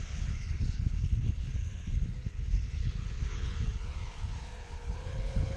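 Whine of FPV racing quadcopter motors and propellers, shifting up and down in pitch as the drones throttle through the course, over heavy wind buffeting on the microphone.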